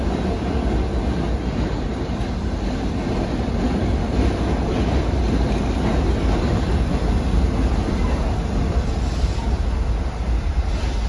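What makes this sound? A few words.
subway train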